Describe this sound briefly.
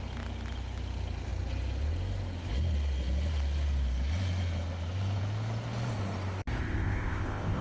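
Car engines and exhausts, one car after another, as performance cars drive past on wet tarmac with tyre hiss.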